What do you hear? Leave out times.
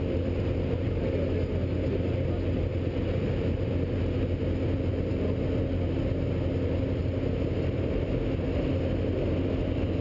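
Tipsy Nipper light aircraft's engine and propeller droning steadily in cruise flight, heard from the cockpit.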